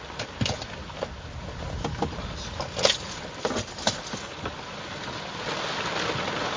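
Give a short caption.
Heavy rain on a car, heard from inside: scattered sharp drop hits on the glass and body over a rain hiss that slowly builds.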